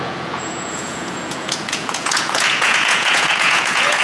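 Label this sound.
applause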